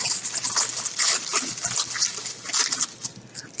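Wrapping being torn and crinkled open by hand: an irregular run of dry crackles and rustles, louder about a second in and again near three seconds.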